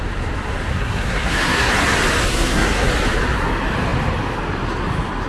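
A car passing on the street, its tyre noise swelling to a peak about one and a half to two and a half seconds in and then fading, over a steady low rumble of traffic.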